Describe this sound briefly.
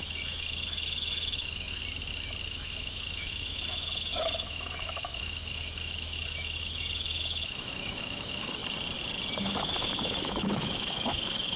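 Night insects chirping in a steady, evenly repeating pattern, with a few faint knocks and rustles from the foraging wild boar.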